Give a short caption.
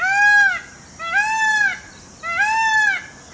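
Indian peafowl (peacock) calling.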